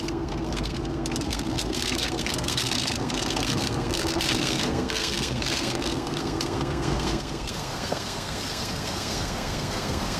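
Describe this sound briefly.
Rain pelting a moving car's windshield and body in a thunderstorm, in loud surges.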